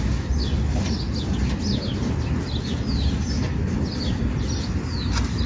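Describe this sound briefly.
Small birds chirping steadily in the background, many short high falling chirps, over a low steady hum.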